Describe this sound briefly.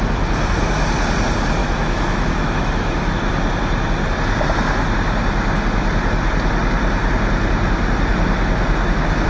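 Steady rumble of vehicle traffic on a freeway, with no single event standing out.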